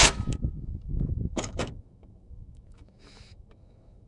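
Cordless impact driver hammering in short bursts as it tightens the valve cover bolt on a Honda GX engine: a run of about a second, then two quick blips a little over a second in.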